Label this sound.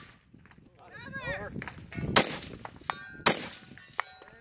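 gunshot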